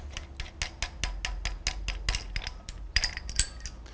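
Ratchet wrench clicking rapidly as the bolts of a BMW N63 camshaft hold-down bracket are unscrewed, with light metallic clinks of the steel tooling.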